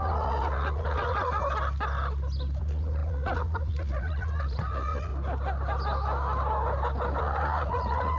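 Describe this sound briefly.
A large flock of white Lohmann Sandy laying hens clucking and calling over one another continuously, over a steady low hum.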